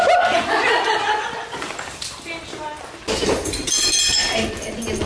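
Indistinct voices and laughter of people in a large room while dogs play. A brief high-pitched sound comes a little past the middle.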